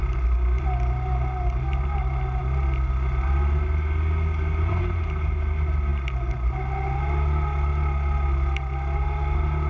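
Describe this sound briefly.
Honda 250cc quad's engine running as it is ridden over rough, snowy ground, its note shifting up and down a few times with the throttle, with scattered clicks and clatter from the bumpy ride.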